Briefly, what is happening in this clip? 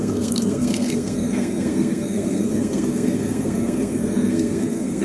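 Tap water running steadily into a bathroom sink.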